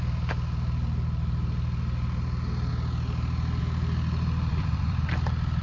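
An engine idling steadily, a low even hum. A couple of light clicks are heard about half a second in and again near the end.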